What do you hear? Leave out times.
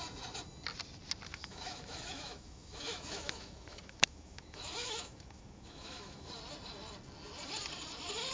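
Electric motor and gearbox of an RC scale crawler whining, its pitch rising and falling with the throttle as it climbs rock, over a steady hiss.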